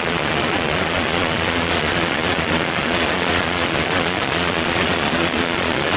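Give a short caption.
Wind blowing through trees.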